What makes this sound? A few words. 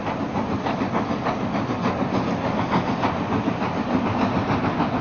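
steam locomotive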